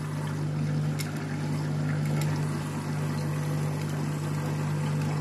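Front-loading washing machine in its wash phase, the drum tumbling wet white laundry so that water sloshes, over a steady low motor hum.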